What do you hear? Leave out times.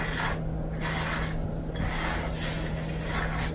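A grooming brush stroking through a Jindo dog's coat.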